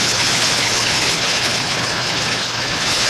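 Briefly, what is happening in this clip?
O-gauge three-rail toy train running on metal track: a steady rushing rumble of wheels on the rails over a low electric hum.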